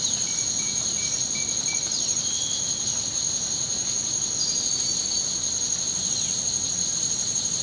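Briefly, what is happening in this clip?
Insects trilling steadily in two high, unbroken tones.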